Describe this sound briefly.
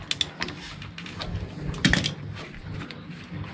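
Ratchet wrench clicking in short, irregular runs as bolts are undone, with scattered sharp metal clinks.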